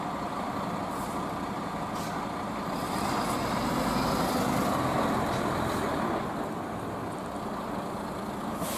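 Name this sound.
truck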